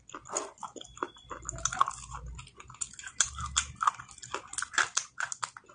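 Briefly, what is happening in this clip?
Close-miked crunching and chewing of crumbly grey clay: dense, irregular crisp cracks as the pieces are bitten and ground in the mouth.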